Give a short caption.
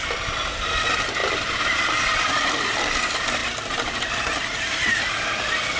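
Electric drive motors of small wheeled robots whining, the pitch sweeping up and down several times as they speed up and slow down, with a few sharp clicks.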